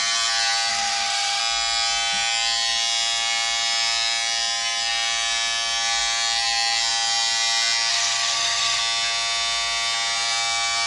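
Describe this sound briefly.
Electric hair clippers buzzing steadily without a break while cutting hair.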